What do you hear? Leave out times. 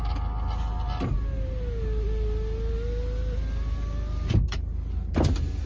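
The 1.7-litre engine of a 2016 Kia Sportage idling steadily.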